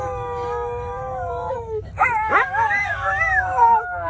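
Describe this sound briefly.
A dog howling: a run of long, drawn-out howls whose pitch wavers and slides, with short breaks between them, over the steady low rumble of a moving car.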